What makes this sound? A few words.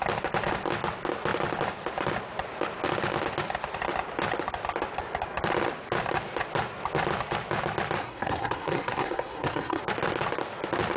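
fireworks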